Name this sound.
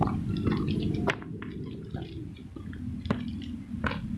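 footsteps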